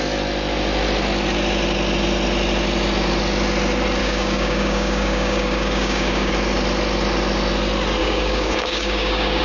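Flatbed tow truck's engine idling steadily, with a low rumble. Two brief knocks near the end.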